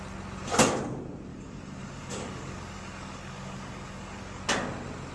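Farm machinery engine running steadily at constant speed, with a loud sharp knock about half a second in, a softer one shortly after, and another sharp knock near the end.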